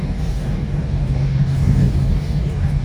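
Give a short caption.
Steady low rumble of a GO Transit bilevel passenger coach running along the track, heard from inside.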